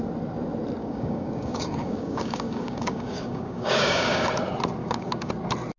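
Light handling noise: a soft rustle about three and a half seconds in, then a few sharp clicks and knocks near the end.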